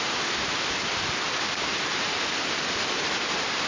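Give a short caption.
Rushing whitewater of river rapids, a steady hiss that grows slowly louder. A few short clicks break in at points.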